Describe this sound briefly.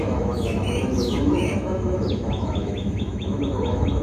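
Birds calling.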